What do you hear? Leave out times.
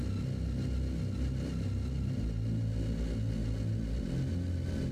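Honda CBR600 F3's inline-four engine idling steadily.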